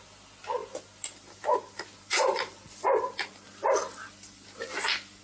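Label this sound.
dog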